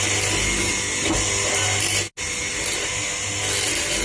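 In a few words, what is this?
mortiser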